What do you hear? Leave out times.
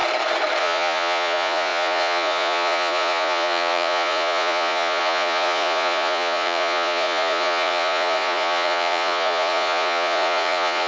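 Metal lathe running steadily while its cutting tool turns down the diameter of a brass workpiece: an even, unchanging hiss with a faint steady whine in it.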